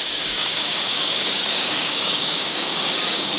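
Miniature live-steam locomotive hissing steadily as it passes, with its ride-on passenger cars rolling along the track behind it.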